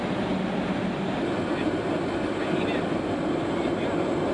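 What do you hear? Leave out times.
Steady cabin noise inside a Boeing E-3 Sentry in flight: engine and airflow rumble mixed with equipment hum.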